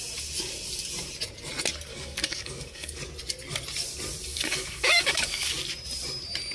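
Handling noise from a steering-column signal-light and hazard switch assembly and its wiring being moved by hand: light rustling and small plastic clicks, with one sharp click about one and a half seconds in. A short squeak about five seconds in is the loudest sound.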